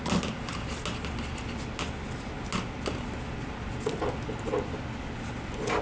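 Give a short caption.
Handling noise from tape-wrapped armature wire being threaded into a cloth doll body: scattered light taps and clicks.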